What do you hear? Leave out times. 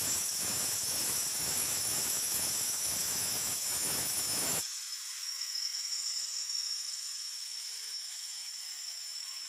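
Electric angle grinder running with a steady high whine while its abrasive disc sharpens a steel knife blade.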